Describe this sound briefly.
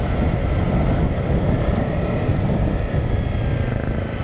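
Honda CRF250L single-cylinder dual-sport motorcycle running at riding speed, heard from a helmet-mounted camera with heavy wind rumble on the microphone.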